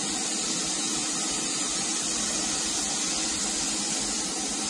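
SATA minijet 4400 B RP spray gun with a 1.2 nozzle hissing steadily as compressed air atomises and sprays a coat of clear lacquer.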